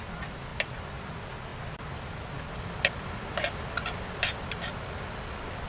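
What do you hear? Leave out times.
Metal spoon clinking and scraping against a metal plate while eating, in scattered short clicks.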